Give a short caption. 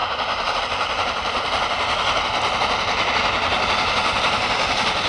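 LNER A4 Pacific steam locomotive 60019 Bittern approaching at the head of a passenger train, its running and exhaust growing steadily louder as it nears.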